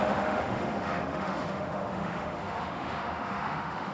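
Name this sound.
engine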